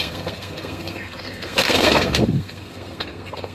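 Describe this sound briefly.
Domestic pigeons in a wire-mesh loft: several bursts of wing flapping.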